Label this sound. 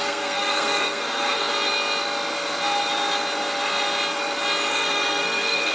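router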